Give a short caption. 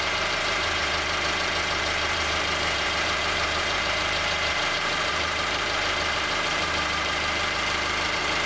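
Turbocharged inboard marine diesel engine running steadily in an open engine bay.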